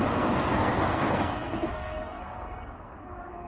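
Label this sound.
train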